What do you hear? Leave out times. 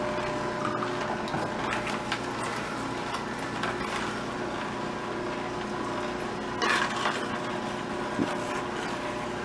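Vertical slow (masticating) juicer running with a steady motor hum.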